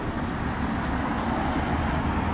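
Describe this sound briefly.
Road traffic on a city street.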